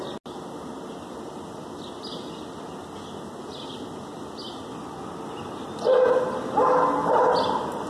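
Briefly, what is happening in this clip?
A dog barking.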